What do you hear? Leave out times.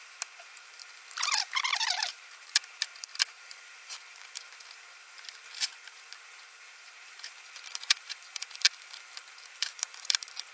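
Small clicks, scrapes and rattles of a precision screwdriver and hands working on a camcorder's CCD block: scattered single ticks throughout.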